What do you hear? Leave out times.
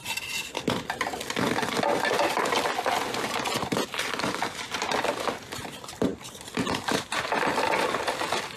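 Blocks of gym chalk coated in coloured powder and glitter being crushed and crumbled by hand: crisp, crackly crunching that comes in several bouts with short pauses between.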